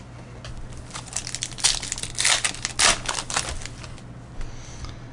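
Foil wrapper of a trading card pack being torn open and crinkled by hand, a run of sharp crackles, loudest about two and a half and three seconds in.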